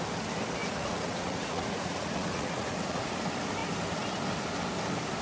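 Whitewater rushing and churning over rocks in a small rocky cascade, as a steady, even rush of water.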